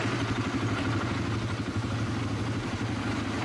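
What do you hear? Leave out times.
ATV (quad bike) engine running steadily on the move, at a fairly even pitch with no large revs.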